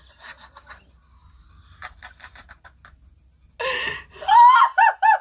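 A teenage boy laughing: quiet, breathy giggles at first, then a sharp gasping breath about four seconds in and loud, high-pitched laughter near the end.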